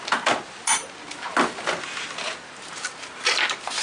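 Paint bottles and small cups being handled on a worktable: a few scattered knocks and clicks, the sharpest a brief ringing clink about a second in.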